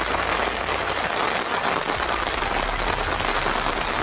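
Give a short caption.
Steady heavy rain falling on the open field and on the umbrella held over the microphone.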